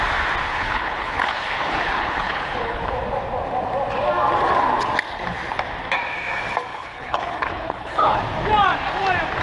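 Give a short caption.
Ice hockey play heard from among the skaters: skate blades scraping and carving on the ice, with repeated clacks and knocks from sticks, puck and boards.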